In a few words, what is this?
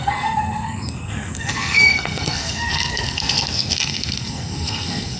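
rooster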